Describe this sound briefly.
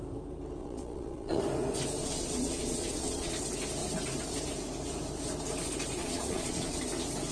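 Shower running.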